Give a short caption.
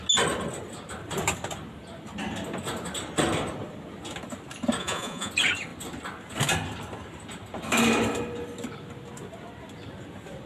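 African lovebirds fluttering and moving about in a cage, with scattered knocks and clicks and a few short chirps.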